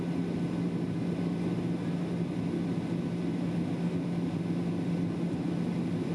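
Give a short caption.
Boeing 737-800 cabin noise at a window seat over the wing on approach: the steady roar of airflow and the CFM56 turbofan engines.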